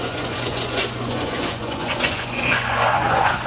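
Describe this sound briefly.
Water from a garden hose spraying and splashing against the metal door of an electric smoker, rinsing off degreaser and the grease it has loosened.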